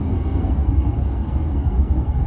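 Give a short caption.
Passenger train running between stations, heard from aboard: a steady rumble of wheels on the track with a faint hum over it.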